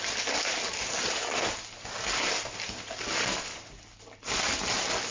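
Thin plastic mailer bag being torn open and handled, crinkling and rustling in irregular bursts with short pauses.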